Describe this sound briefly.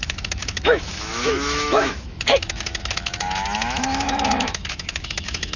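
Cow mooing.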